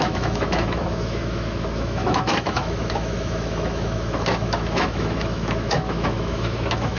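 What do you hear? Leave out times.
JCB 3DX backhoe loader's diesel engine running steadily under hydraulic load while the backhoe bucket digs into soil and dry grass, with scattered sharp knocks and scrapes as the bucket strikes the ground and stones.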